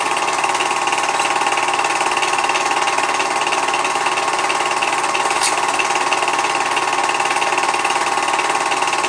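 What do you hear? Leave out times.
Home-movie film projector running: a steady mechanical whir of the motor and film transport, with a few faint ticks.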